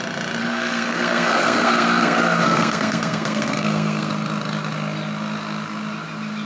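A 1980 Bajaj scooter's two-stroke single-cylinder engine as the scooter rides past: the engine grows louder as it approaches, is loudest about two and a half seconds in, then fades as it rides away.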